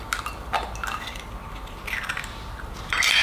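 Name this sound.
egg cracking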